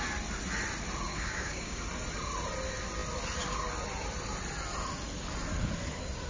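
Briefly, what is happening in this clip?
Birds calling in trees.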